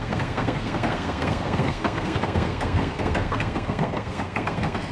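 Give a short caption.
Passenger coaches and a caboose rolling past at speed: steel wheels on the rails give a dense, steady clatter full of quick clicks.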